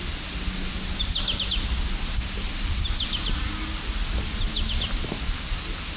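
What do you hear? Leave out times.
Outdoor nature ambience.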